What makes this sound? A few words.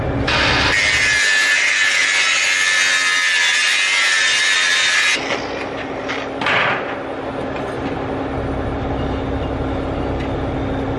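power tool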